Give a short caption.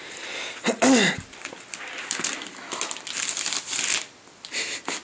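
Shiny gift-wrapping paper crinkling and a roll of masking tape being pulled and torn while a wrapped box is taped shut, with a series of scratchy rips and rustles.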